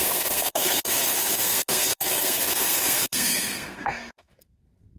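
A steady, even hiss, broken by several brief sudden gaps, fading out about three and a half seconds in, followed by near silence.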